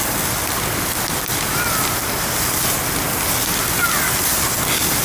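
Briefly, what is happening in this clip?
Wood campfire crackling steadily, with a few sharp pops from the burning logs.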